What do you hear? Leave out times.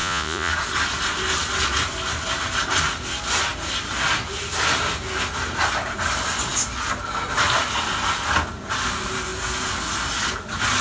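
Grout being rubbed by hand across a broken-tile mosaic surface.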